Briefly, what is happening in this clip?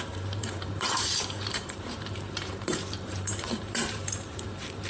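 Metal spoon stirring a moist salad of soaked moong dal and grated vegetables in a stainless steel bowl: soft scraping with irregular sharp clinks of spoon on steel.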